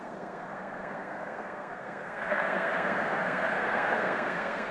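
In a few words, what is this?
ocean waves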